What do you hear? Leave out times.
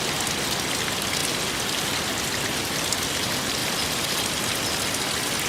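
Mountain stream running over rocks: a steady rushing of water.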